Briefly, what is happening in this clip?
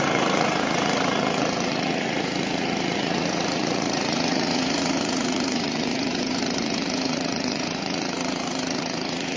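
Ariens 32-inch snowblower's 12 hp engine running steadily while the impeller throws snow out of the chute.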